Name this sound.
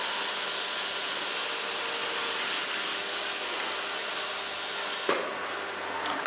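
waterjet machine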